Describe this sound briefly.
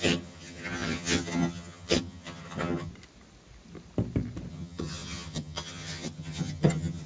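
Hands kneading, folding and stretching thick slime in a glass dish.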